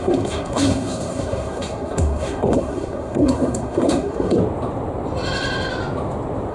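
A wooden 2x4 being shifted and set against the table and fence of a radial arm saw, making a series of short hollow knocks. About five seconds in, a goat bleats once, briefly.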